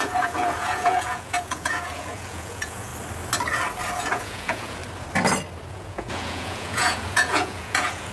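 Metal ladle scraping and clinking against a steel wok while sauce sizzles in the hot pan, which has nearly run dry. A brief louder burst comes about five and a half seconds in, over a steady low hum.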